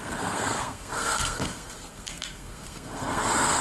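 Handling noise from a small plastic webcam and its cable: soft rustling swells with a few light clicks in the middle, and a rustle that grows louder towards the end.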